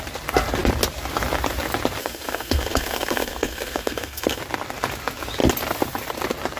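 Raindrops tapping irregularly on a fishing umbrella's canopy overhead, with a few heavier drops, the loudest about a second in and again about five and a half seconds in.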